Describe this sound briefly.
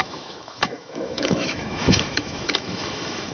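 Scoped bolt-action hunting rifle being loaded and handled: several sharp metallic clicks with clothing and handling rustle between them.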